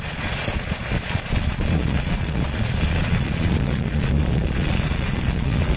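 Stick (shielded metal arc) welding arc: a steady, dense crackle as the coated electrode burns and lays a bead along the steel joint.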